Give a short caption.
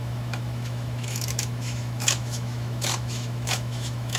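Scissors snipping through fabric.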